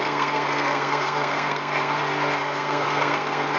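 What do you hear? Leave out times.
Electric countertop blender with a plastic jar blending yogurt and milk into lassi. A couple of brief clicks as the jar is handled.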